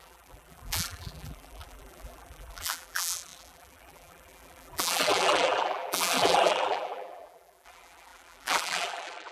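AR-15 rifle firing single shots at irregular intervals, about seven in all, the two loudest in the middle each followed by a long echo dying away.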